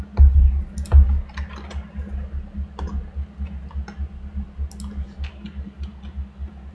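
Clicks and taps of a computer keyboard and mouse: two heavier knocks about half a second in, then lighter scattered clicks, over a steady low hum.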